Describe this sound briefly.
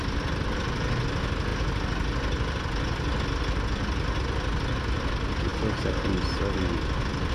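Engines idling at a standstill in traffic: a 200cc motorcycle's single-cylinder engine and the diesel of a truck right alongside, a steady low rumble.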